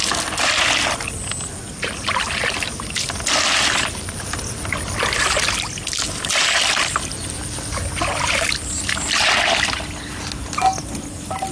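Water poured from a small steel bowl splashing into the shallow edge of a pond, four splashes about three seconds apart.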